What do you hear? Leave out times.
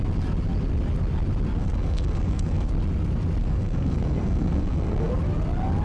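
Loud, steady roar of an Airbus A380's engines and airflow heard from inside the passenger cabin.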